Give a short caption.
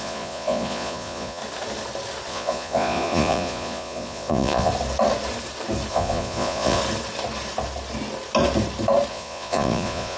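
Chicken wings sizzling in oil in a granite-coated frying pan, a steady hiss.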